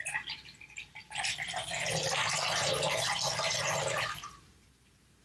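Borax solution poured in a thin stream from a measuring cup into a bowl of watery glue mixture: a few light drips at first, then a faint, steady pouring splash for about three seconds that stops shortly before the end.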